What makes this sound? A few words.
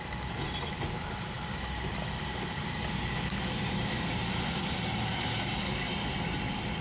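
garbage truck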